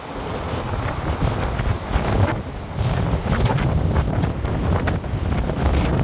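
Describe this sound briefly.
Strong blizzard wind gusting hard and buffeting the microphone in loud surges.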